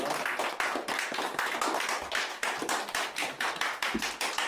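A small group clapping their hands together in a quick, steady rhythm.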